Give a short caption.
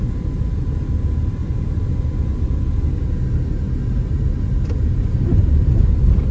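Low, steady rumble of engine and road noise heard inside a moving car's cabin.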